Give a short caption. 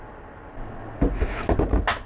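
Scattered light clicks and handling clatter over a faint steady hum.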